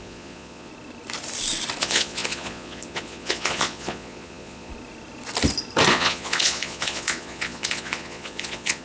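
Plastic candy packaging crinkling and crackling, starting about half a second in, in irregular bursts of sharp clicks.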